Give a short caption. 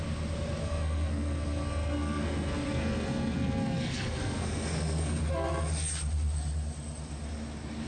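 NR class diesel-electric locomotive at the head of an intermodal container train running through a station. Its deep engine rumble grows steadily louder as it approaches and passes, with wagon noise following.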